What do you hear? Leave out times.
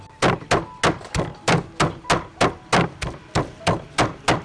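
Cleavers chopping raw pork into mince on a round wooden chopping block.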